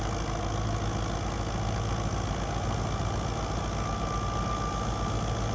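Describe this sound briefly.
New Holland Fiat 640 diesel tractor engine running steadily under load, driving a wheat thresher off its power take-off, with the thresher turning over continuously.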